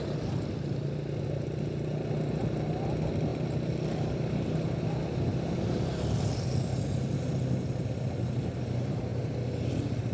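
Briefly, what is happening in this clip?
Engine and road noise of a moving vehicle, running steadily as it travels along the road.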